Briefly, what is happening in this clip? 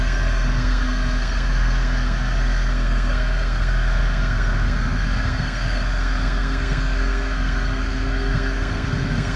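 Pushback tug's engine running steadily under load as it pushes a jet airliner back by its towbar. A deep, even rumble with a constant hum over it.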